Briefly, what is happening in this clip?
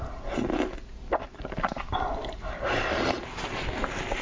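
Close-miked wet chewing and lip smacking of sticky braised pork belly, with many sharp smacks throughout.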